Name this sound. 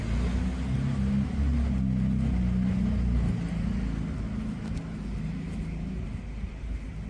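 wind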